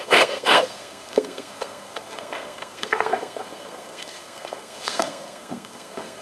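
A sheet of drawing card knocked edge-down on a wooden tabletop three times in quick succession, shaking loose soft-pastel dust. After that only faint rustling and small taps as the paper is handled and laid flat.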